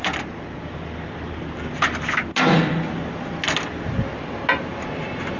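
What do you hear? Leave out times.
Scattered metallic clinks and knocks from the parts of a Cummins 6CT diesel engine being handled during camshaft removal.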